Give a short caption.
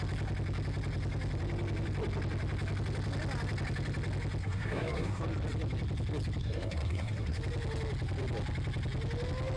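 Harley-Davidson X440's single-cylinder engine idling steadily close by, a loud, even low pulsing that does not change.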